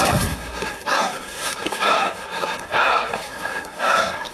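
A runner breathing hard through his mouth, about one loud breath a second, out of breath after a long run.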